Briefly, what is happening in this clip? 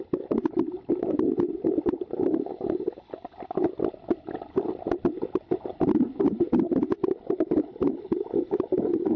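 Scuba regulator exhaust bubbles gurgling, heard underwater: a loud, continuous crackle of bubbles that swells and fades with each breath.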